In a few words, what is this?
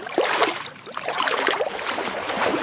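water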